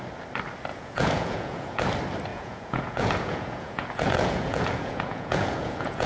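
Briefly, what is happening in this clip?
Fireworks display.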